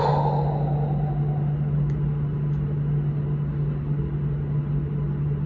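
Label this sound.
hum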